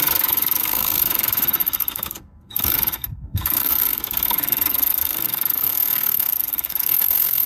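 Milwaukee cordless electric ratchet spinning a Phillips bit on an extension, backing out a screw: a steady motor whine with fast ratcheting chatter. It stops briefly twice, about two and a half and three and a half seconds in, then runs on and stops near the end.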